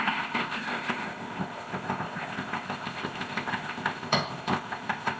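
A metal utensil stirring and scraping in a porcelain bowl as flour is mixed into yeast water, making a quick run of small clicks against the bowl, with one sharper clink about four seconds in.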